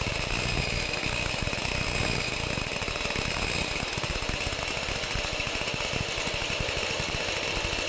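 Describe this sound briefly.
Abrasive chop saw (cut-off saw) motor winding down.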